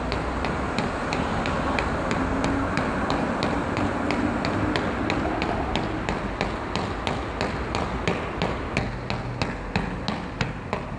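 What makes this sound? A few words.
tapping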